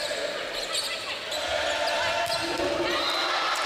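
Indoor volleyball rally in a gym: a few sharp ball hits over a crowd's noise, which swells into cheering in the last second or so as the point is won.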